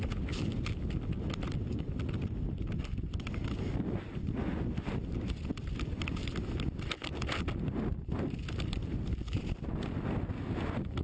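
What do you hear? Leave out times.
Snowmobile running while riding through snow, its engine and track noise mixed with wind buffeting the microphone and frequent short knocks from the ride.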